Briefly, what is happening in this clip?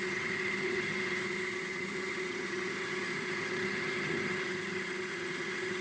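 Work Sharp Ken Onion Elite belt sharpener running steadily with an even motor whine, while a kitchen knife is drawn through its guide against the coarse abrasive belt in sharpening passes.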